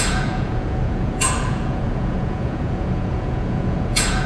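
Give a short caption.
Steady low room hum.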